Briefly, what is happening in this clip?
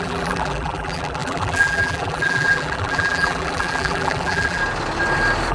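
Scania R620 hook-lift truck's V8 diesel engine running as the truck moves off with a loaded container.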